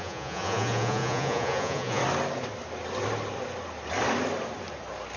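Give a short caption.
Rock-crawling buggy's engine revving in repeated bursts as it climbs over boulders, its pitch rising and falling with each push of the throttle.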